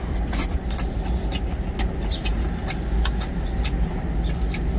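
Close-up mouth sounds of chewing a mouthful of fried egg: scattered soft clicks and smacks. Under them runs a steady low rumble.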